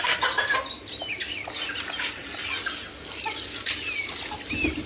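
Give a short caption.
Chickens clucking and calling, many short calls overlapping, with a few knocks and water running from a tap.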